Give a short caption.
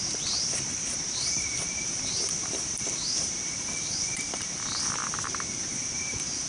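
Steady high-pitched insect drone.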